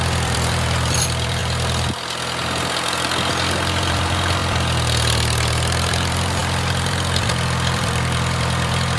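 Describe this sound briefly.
An engine running steadily at a near-constant speed.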